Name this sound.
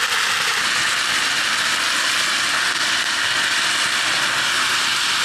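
knife chopping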